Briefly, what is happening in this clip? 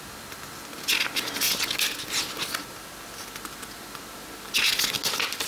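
Paper pages of a CD booklet being turned by hand.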